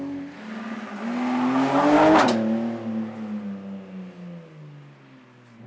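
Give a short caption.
BMW E30 325i rally cars with 2.5-litre straight-six engines driven hard on the stage, one car after another. The engine note rises and falls sharply as the cars rev, shift and lift.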